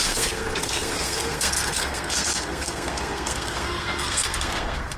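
A long reel tape measure paying out as its tape is pulled along a mast, an uneven run of clicks from the reel, with a sharp clatter right at the start.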